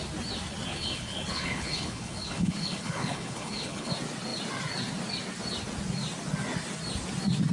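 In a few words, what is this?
bulbul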